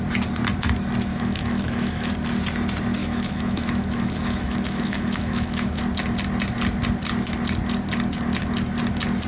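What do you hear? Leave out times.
Small sharp metal clicks of tiny head bolts being set into the cylinder head of a Toyan FS-L400 model engine.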